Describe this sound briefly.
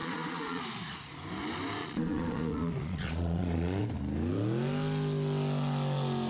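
Drag-race engines at the starting line: a big race engine idling.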